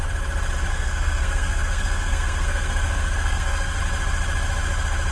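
Rotax 912-series aircraft engine being cranked over by its starter without firing, a crank test to prime the new oil pump and build oil pressure. It is a steady churn with a fast, even pulse and a high whine over it.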